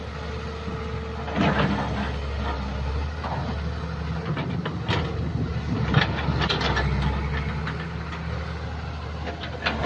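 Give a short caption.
Crawler excavator's diesel engine running steadily while it digs wet mud, with repeated sharp clanks and knocks from the working bucket and arm.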